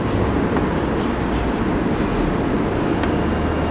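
Chalk scratching on a chalkboard as a word is written, over a steady low background rumble.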